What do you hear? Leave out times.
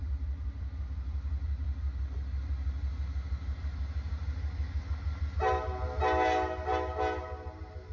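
Diesel locomotive engine running with a steady, fast-pulsing low rumble as the train passes.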